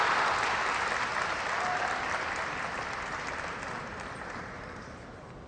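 Audience applauding in a large hall, loud at first and dying away steadily over several seconds.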